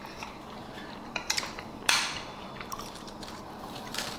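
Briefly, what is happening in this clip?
Metal fork and spoon clinking and scraping on a ceramic dinner plate as someone eats, a scattering of short clinks.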